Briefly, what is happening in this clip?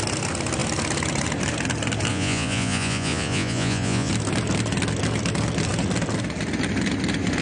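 A drag race car's engine at full throttle in a tyre-smoking burnout.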